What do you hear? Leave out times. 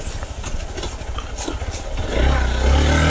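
Motorcycle engine running at low speed over a rough dirt track.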